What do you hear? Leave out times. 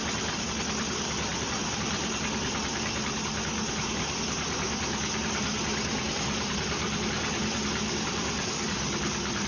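Large sawmill band saw running steadily as its blade saws lengthwise through a teak log, an even, unbroken machine noise with no pauses.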